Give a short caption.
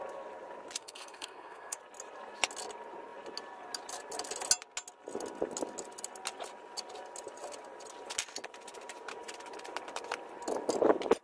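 Metal hand tools clinking, scraping and knocking against a Geo Tracker's front hub and suspension parts, in irregular sharp clicks with a few louder metallic hits.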